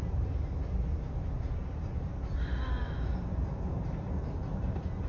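Steady low rumble of engine and tyre noise inside a moving car's cabin as it drives along the highway.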